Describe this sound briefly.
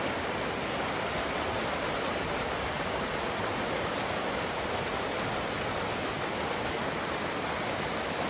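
Creek water rushing over and around boulders in shallow white-water rapids, a steady, unbroken rush.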